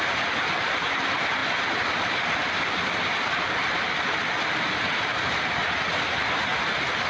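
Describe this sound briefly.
Heavy rain pouring steadily onto garden foliage, bare soil and brick paving: a loud, even hiss.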